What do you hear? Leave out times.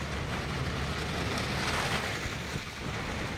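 Engines of stunt vehicles racing round the wall of a well-of-death drum.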